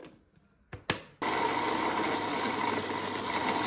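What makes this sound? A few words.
appliance motor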